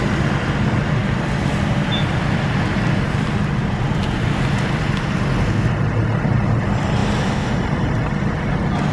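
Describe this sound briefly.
Steady low rumble of vehicle engines and road traffic.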